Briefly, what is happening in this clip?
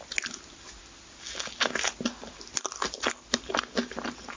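Close-miked biting and chewing of a blueberry cream folding cake, with irregular crunches from its baked shell and a steady patter of small mouth clicks.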